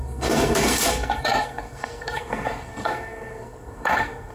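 A straight edge knocking and clicking against a wheel's hub and center cap as it is laid across and rocks on the cap, a sign that the cap sits further out than the wheel's mounting flange. Several sharp knocks, most within the first second and a half, then a couple of single ones later.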